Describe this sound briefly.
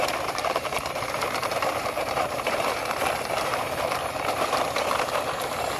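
Plastic toy army lorry rolling over dry, gritty sandy dirt: a steady rattling grind of its plastic wheels and body.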